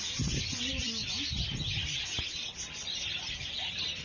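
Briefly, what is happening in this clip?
A flock of budgerigars chattering and chirping continuously, a dense high twittering that never stops.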